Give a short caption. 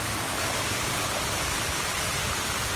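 Steady rushing of a waterfall, a dense even roar of falling water.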